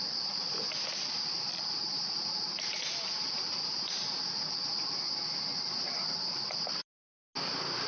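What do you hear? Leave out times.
A steady, high-pitched insect drone.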